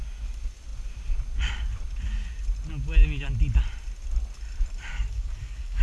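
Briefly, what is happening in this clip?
Bicycle rattling and knocking as it rolls down a rough dirt singletrack, over a steady low rumble of wind and trail vibration on the handlebar-mounted camera.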